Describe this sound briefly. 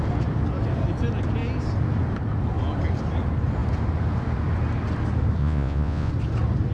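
Loud, steady low outdoor rumble with voices in the background.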